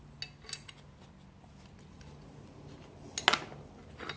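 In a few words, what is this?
bicycle parts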